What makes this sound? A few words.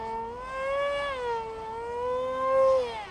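electric motor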